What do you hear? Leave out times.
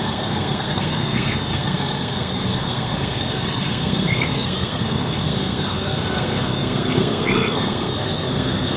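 Outdoor ambience dominated by a steady, high insect drone, with scattered short, faint chirps.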